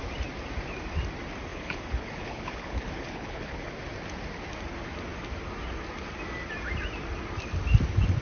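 Wind buffeting the microphone during a bicycle ride, with low gusts just after the start and again near the end over a steady rush of moving air. A few faint high chirps about two-thirds of the way through.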